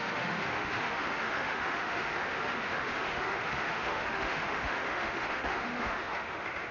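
Lecture-hall audience applauding steadily, the clapping dying away near the end.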